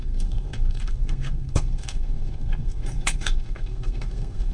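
Cooked crab shells being snipped and cracked with kitchen scissors: scattered sharp cracks and clicks, the loudest about two seconds in and a pair just after three seconds, over a low steady hum.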